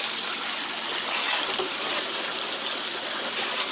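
Water from a pump feed line spraying and rushing steadily through a Gold Hog highbanker's hopper and classifier grate, washing a shovelful of gravel down into the sluice. A few stones click about one and a half seconds in.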